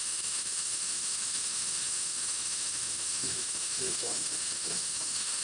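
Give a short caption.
Rump steaks frying in oil in a hot pan, a steady sizzle as they sear.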